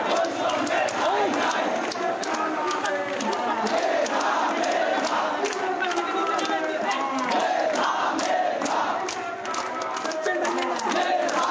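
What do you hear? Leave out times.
Large crowd of marching protesters shouting slogans together, many voices overlapping, with frequent sharp clicks over the voices.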